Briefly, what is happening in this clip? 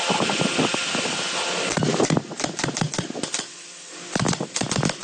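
Irregular sharp taps and knocks of workshop hand work, some in quick runs of several strikes.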